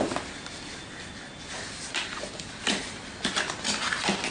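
Cardboard router box being handled and its white inner box slid out of the printed outer sleeve: a knock just after the start, then scattered taps and scrapes of cardboard.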